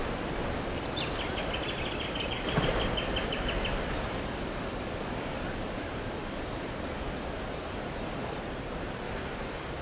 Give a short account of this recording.
Packing away my gear, making sure every thing was set-up right and also being bit by a large march fly. Recorded with an AT BP4025 into a Tascam Dr-680. BixPower MP100 was used as an external battery, it still had about half it's battery life left when I picked it up the next morning.